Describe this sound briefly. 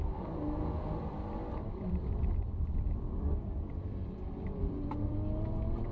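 Alfa Romeo Giulia Quadrifoglio's twin-turbo V6, heard from inside the cabin while driven on track, over heavy road rumble.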